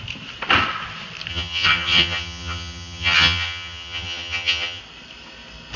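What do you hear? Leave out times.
A door being opened and shut: a run of sharp clicks and knocks.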